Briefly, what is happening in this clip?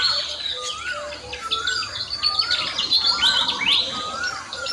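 Several birds chirping and singing together: many quick high chirps and sweeps, over a lower short rising phrase that one bird repeats over and over.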